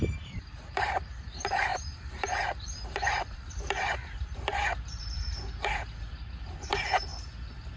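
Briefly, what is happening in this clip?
Knife slicing tomatoes on a cutting board.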